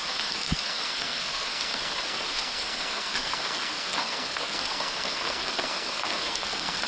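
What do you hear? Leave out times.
Steady rain falling on wet boulders and leaves, an even hiss. A few scattered soft knocks come from footsteps in flip-flops on the wet rocks.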